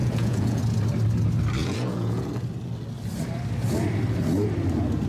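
Low, steady rumble of a lowered classic Japanese car's engine and exhaust as it rolls past slowly. The sound dips briefly a few seconds in, then picks back up.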